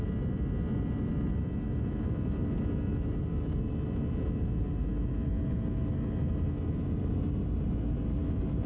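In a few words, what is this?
jet engine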